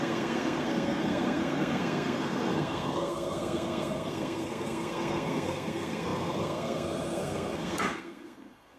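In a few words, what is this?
blowtorch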